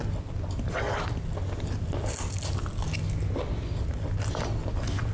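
A person eating stir-fried noodles close to the microphone: slurping strands in off a fork and chewing, with wet mouth clicks.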